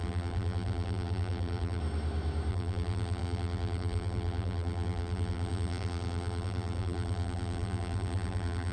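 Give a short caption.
Two short blasts on an Indian Railways WDP4D diesel locomotive's horn.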